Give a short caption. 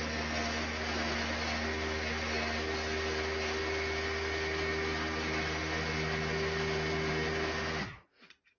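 Mini benchtop wood lathe motor running steadily while a chisel cuts the spinning wooden blank.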